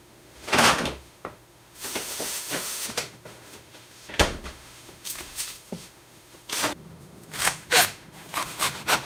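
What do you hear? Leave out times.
Kitchen preparation sounds: packaging crinkling and tearing, with scattered clicks and knocks of things being handled and set down.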